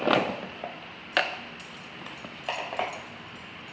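Chopped raw mango pieces tumbling from a paper bowl into a plastic tub, nudged along with a plastic spoon: a few sharp knocks and light clatters, the loudest about one and a half seconds in.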